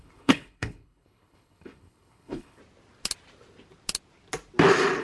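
Sharp clicks and knocks of a plastic blender lid being pressed and snapped onto a jar of whole sunflower seeds. Near the end comes a short rushing burst, the blender briefly pulsing on the dry seeds.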